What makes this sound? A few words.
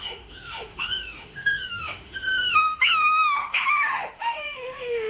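whistle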